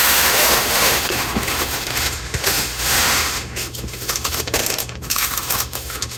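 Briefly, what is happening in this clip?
Paper rustling and crinkling on and off as loose papers and envelopes are handled and gathered up, with a few small clicks among them.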